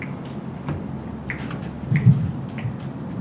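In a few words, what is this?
finger snapping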